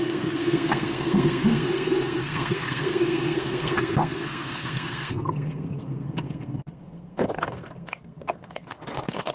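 Tap running steadily into a bathroom sink, cutting off abruptly about five seconds in. A few light clicks and knocks follow near the end.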